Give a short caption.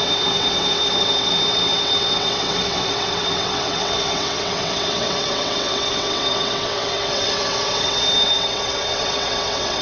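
CNC router cutting luan plywood with an end mill: the router spindle's steady high whine mixed with the dust-collection vacuum running through the hose at the cutter.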